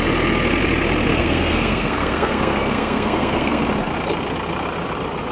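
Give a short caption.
Diesel engine of an Escorts Digmax II backhoe loader running steadily.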